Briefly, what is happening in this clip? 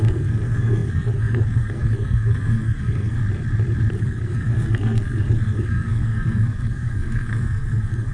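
Steady rumble of wind over the microphone and tyre noise from a bicycle rolling fast downhill on a forest road, with a few brief rattles from the bike.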